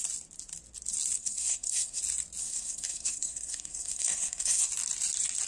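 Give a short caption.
Plastic lollipop wrapper being crinkled, twisted and peeled off a round lollipop.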